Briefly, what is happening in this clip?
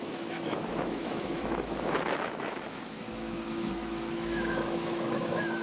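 Motorboat underway at speed: engine running steadily under wind buffeting the microphone and water rushing along the hull.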